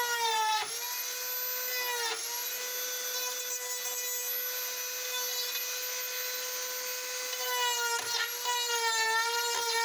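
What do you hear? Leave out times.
High-speed rotary carving tool running steadily with a high whine while cutting into wood.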